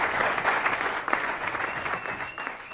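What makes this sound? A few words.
applause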